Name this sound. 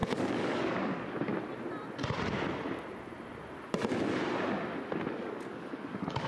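fireworks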